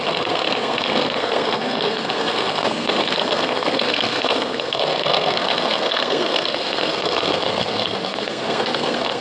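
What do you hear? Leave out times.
Plarail toy train running along plastic track, heard from a camera riding on it: its small battery motor and gears run with a steady rattle and ticking of wheels on the track.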